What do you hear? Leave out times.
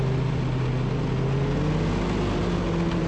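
Ski-Doo Grand Touring 600 snowmobile engine running steadily under the rider while cruising along a packed-snow road.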